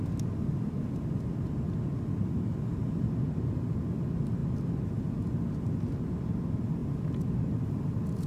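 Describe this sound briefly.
Airbus A350-900 cabin noise in flight: a steady, loud low rumble of engines and airflow, with a few faint light clicks and rustles from magazine pages being turned.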